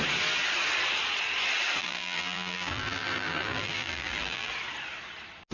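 Corded electric drill running with its bit pressed against a tempered-glass balcony panel, a steady hissing buzz that fades near the end and cuts off suddenly.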